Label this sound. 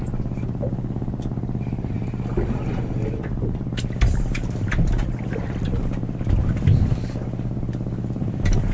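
boat engine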